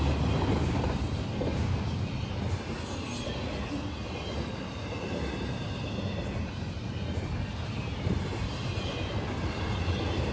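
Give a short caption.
Florida East Coast Railway intermodal freight cars, double-stacked containers and trailers on well cars and flatcars, rolling past at close range: a steady rumble of steel wheels on the rails with a faint wavering wheel squeal.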